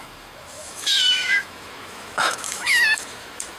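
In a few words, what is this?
cat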